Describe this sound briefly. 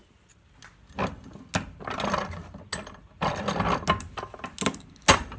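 Butternut shell cracking in a bench vise: a run of crunching and sharp snaps as the hard shell gives way.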